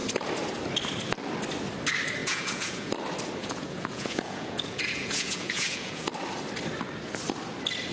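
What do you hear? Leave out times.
Tennis play on an indoor hard court: a ball is struck by rackets and bounces with repeated sharp knocks, and shoes squeak briefly several times over a steady crowd hum in a large hall.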